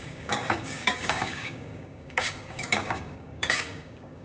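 Slotted stainless-steel spatula scraping and stirring a wet paneer-and-vegetable masala in a stainless-steel pan: a run of about eight uneven scrapes, with a brief pause about halfway through.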